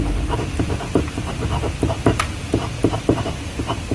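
Glass dip pen nib scratching faintly over a paper swatch card as small letters are written: a run of short, irregular pen strokes with one sharper tick about two and a half seconds in.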